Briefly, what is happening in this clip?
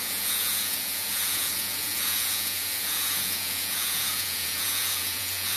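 Automatic syringe assembly machine running: a steady low hum, typical of vibratory bowl feeders, under a continuous hiss and a rhythmic clatter from its pneumatic assembly stations.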